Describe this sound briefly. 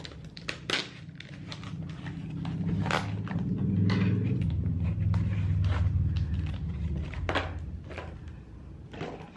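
Cardboard packaging being opened and handled on a wooden table: rustling and scraping of cardboard with frequent sharp knocks and taps.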